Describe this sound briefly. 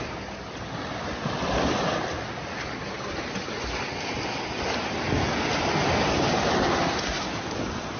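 Sea waves washing in and surging around a wooden footbridge and onto the sand, in several swells.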